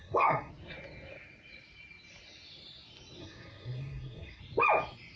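A dog barks twice: one short bark about half a second in and another about four seconds later.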